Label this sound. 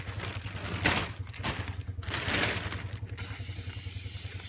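spray can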